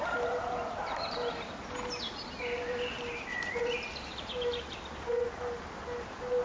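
European fire-bellied toads (Bombina bombina) calling from the pond: short, soft notes at one low pitch, repeating about one and a half times a second. Birds chirp and sing over them.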